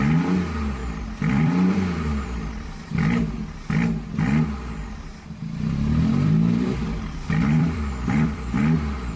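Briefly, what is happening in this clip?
BMW i8's 1.5-litre turbocharged three-cylinder engine through an aftermarket 'loud type' exhaust.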